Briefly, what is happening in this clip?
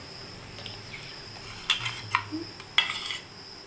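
A metal spoon scraping and clinking against a steel pot as food colour is stirred into semolina halwa.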